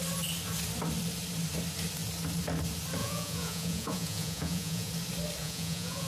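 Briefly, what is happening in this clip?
Raw chicken pieces sizzling in hot oil in a nonstick frying pan while a wooden spatula stirs them, scraping against the pan now and then.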